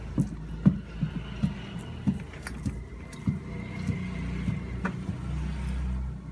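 A wooden stick stirring liquid soap mixture in a plastic basin, knocking against the basin about twice a second, over a steady low hum.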